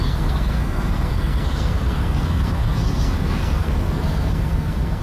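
Outdoor ambience: small birds chirping over a steady low rumble.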